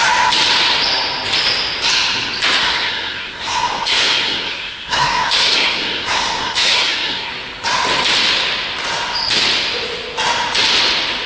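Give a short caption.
Racquet-sport rally in an enclosed court: a hard ball cracking off racquets, walls and floor in quick succession, each hit ringing in the hall, with a few louder hits among them.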